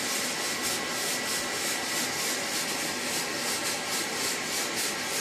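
Kam KHM800 haze machine running: a steady hiss that pulses about three times a second, with a faint steady high whistle under it.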